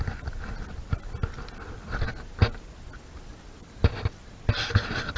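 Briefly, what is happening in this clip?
Handling noise from a handheld camera being moved about.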